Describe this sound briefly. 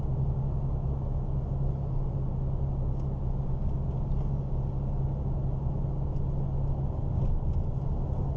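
DAF truck's diesel engine and road noise heard inside the cab while driving: a steady low drone with a constant engine hum.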